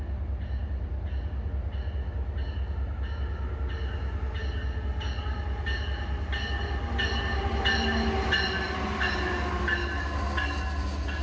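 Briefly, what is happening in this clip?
Amtrak train hauled by an electric locomotive approaching and coming alongside.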